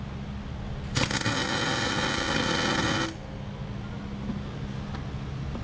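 MIG welder arc crackling steadily for about two seconds, starting about a second in and cutting off suddenly, as a nut is puddle-welded onto a broken exhaust manifold bolt.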